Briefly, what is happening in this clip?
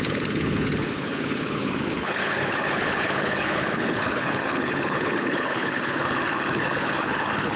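Single-cylinder diesel engine of a Kubota two-wheel walking tractor, chugging steadily under load as it pulls a loaded trailer through mud.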